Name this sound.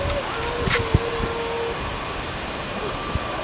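RC airplane motor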